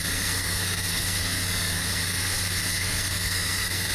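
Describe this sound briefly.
Bayliner motorboat's engine running steadily at cruising speed, heard from on board, over a steady hiss of rushing water.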